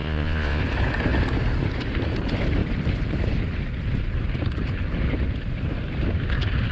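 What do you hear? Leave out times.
Wind rushing over the microphone and the rumble and rattle of a mountain bike running fast downhill over a rough trail, with scattered clicks and knocks from the bike.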